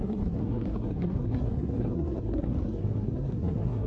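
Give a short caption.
Strong wind blowing on the microphone held out of a moving train's open door, over the steady running noise of the train. The sound is loud and unbroken, with most of its weight in the low end.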